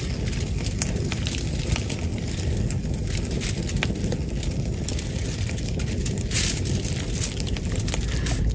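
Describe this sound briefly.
Aluminium foil crinkling and rustling in irregular short crackles as a raw whole chicken is handled and cut on it, over a steady low rumble.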